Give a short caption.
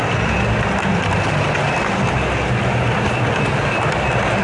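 O scale model passenger cars rolling past on two-rail track: a steady low rumble of wheels on rail with irregular clicks as the trucks cross rail joints.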